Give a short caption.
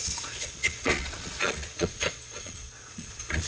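Scattered light clicks and taps of hand tools working on a brake caliper.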